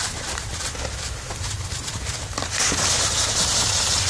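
Plastic mealworm tub being handled: a few light clicks, then from about three seconds in a steady dry rustle of fingers sifting through the grainy bedding.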